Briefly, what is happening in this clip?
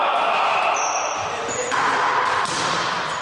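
Indoor volleyball game.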